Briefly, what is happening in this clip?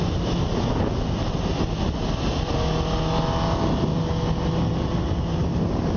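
Heavy wind noise on the camera microphone of a 2005 Suzuki GSX-R1000 inline-four sport bike at track speed, largely masking the engine.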